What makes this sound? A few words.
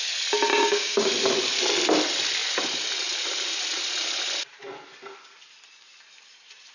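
kitchen tap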